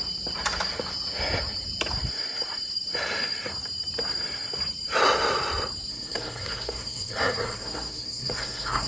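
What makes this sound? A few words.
footsteps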